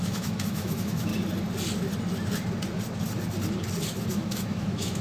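A steady low hum, with scattered small clicks and taps as the parts of an opened laptop and its motherboard are handled.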